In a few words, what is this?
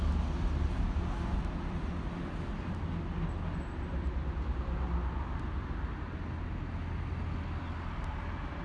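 traffic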